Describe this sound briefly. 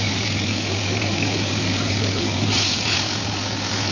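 Oil sizzling as fish pieces shallow-fry in a nonstick pan, with a few sharp clicks of a slotted spatula against the pan, over a steady low hum.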